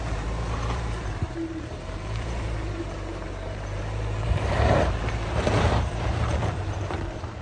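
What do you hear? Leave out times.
Off-road vehicle's engine labouring up a steep slope, revving in repeated surges.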